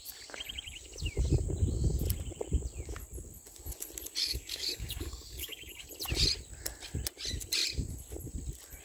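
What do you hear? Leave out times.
Wind buffeting the microphone in uneven gusts, with birds calling in short chirps and brief trills now and then.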